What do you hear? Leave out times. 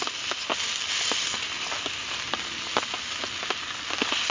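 Sliced dryad's saddle fungus frying in a pan over campfire embers: a steady sizzle with many irregular sharp pops and crackles.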